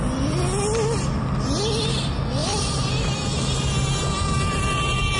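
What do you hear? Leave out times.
Radio-controlled short course truck's motor revving: several quick rising runs.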